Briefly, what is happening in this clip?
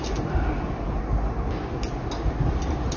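Hand-held vegetable peeler scraping the skin off a bottle gourd: a run of short, irregular scraping clicks, one for each stroke of the blade.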